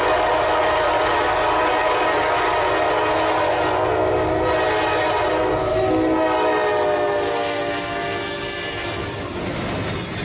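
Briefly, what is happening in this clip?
Diesel locomotive air horn sounding the grade-crossing pattern of two long blasts, a short one and a final long one, as the train approaches; the pitch slides down on the last blast as the lead locomotive passes. A low diesel engine rumble and wheels on the rails run underneath.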